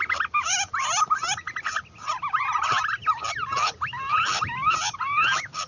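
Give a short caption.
A flock of small birds chirping and twittering, many short squeaky calls overlapping without a break.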